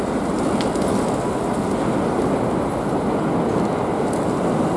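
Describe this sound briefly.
Kawasaki Zephyr 400χ's air-cooled inline-four engine idling steadily.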